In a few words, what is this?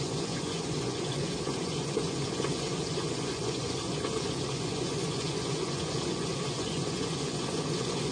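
cooking burner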